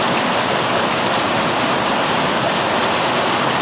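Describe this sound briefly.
Heavy rain falling steadily on a paved yard, leaves and puddles: a loud, even hiss that does not let up.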